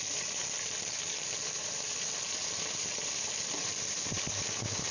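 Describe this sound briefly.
Diced potatoes, cauliflower, green chillies and peas frying in hot oil with cumin seeds, a loud steady sizzle that starts suddenly as the vegetables are tipped into the pan.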